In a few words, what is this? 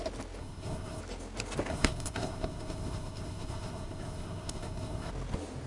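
drag chain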